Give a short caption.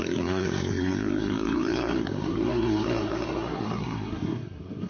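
Dirt bike engines revving hard on a steep hill climb, the pitch rising and falling again and again as throttle is worked on and off.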